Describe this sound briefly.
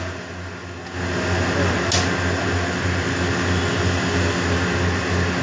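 Bread dough slapped between bare hands as it is stretched.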